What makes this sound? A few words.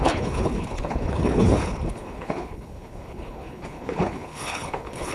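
boat wash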